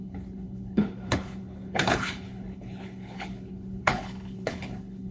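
A plastic spoon stirring thick coconut-milk curry in a nonstick pot, knocking against the pot about five times, loudest about four seconds in, over a steady low hum.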